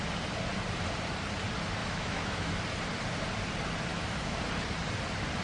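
Steady, even rushing noise with no clear breaks or distinct events.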